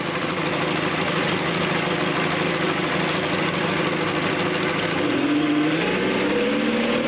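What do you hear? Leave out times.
A 1957 Kiekhaefer Mercury Mark 75 straight-six two-stroke outboard running at speed.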